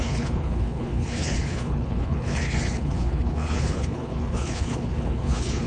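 Foam brush wiping wood stain across wooden blocks: six soft swishing strokes about a second apart, over a steady low hum.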